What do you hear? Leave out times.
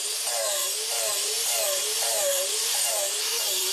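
Angle grinder with a carving disc cutting into wood.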